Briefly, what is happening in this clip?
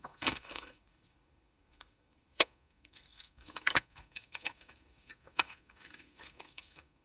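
A plastic packet torn open and handled, crinkling and rustling in irregular bursts with several sharp clicks, as a thin sheet is pulled out and unfolded.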